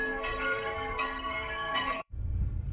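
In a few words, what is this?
church bell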